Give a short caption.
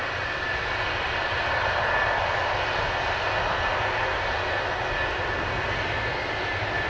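McDonnell Douglas F-4EJ Kai Phantom II's J79 turbojets running at taxi power, a steady high whine over a loud rush.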